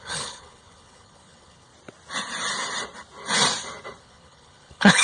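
A few short, breathy huffs of breath, each about half a second long, with quiet between them. A louder, wavering sound with a pitch comes near the end.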